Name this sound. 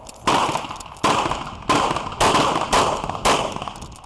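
pistol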